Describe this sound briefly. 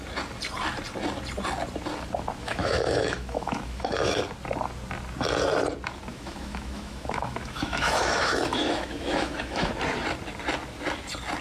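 Bites crunching into a hard block of frozen milk ice, with the crackle of chewing ice between them.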